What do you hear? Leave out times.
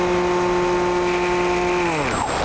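Easy Star 2 RC motor glider's electric motor and pusher propeller running at a steady pitched whine, heard from the plane's onboard camera.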